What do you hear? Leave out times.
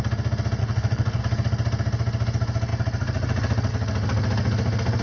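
Yamaha Warrior 350's single-cylinder four-stroke engine idling steadily with an even, rapid pulse, running on a freshly replaced intake manifold.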